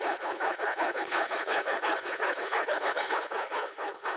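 Steady steam-locomotive chuffing from a G-scale model Shay locomotive, about six chuffs a second, fading out near the end.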